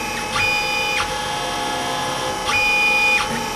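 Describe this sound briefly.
Dyna Mechtronics DM 4400 CNC mill running.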